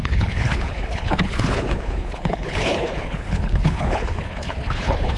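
Kayak paddle strokes splashing irregularly in the water, under a steady rumble of wind on the microphone.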